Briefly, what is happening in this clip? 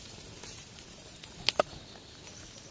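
Outdoor cooking: beef patties sizzling in a ridged grill pan in several stretches of steady hiss, with sharp knife taps and handling clicks in between.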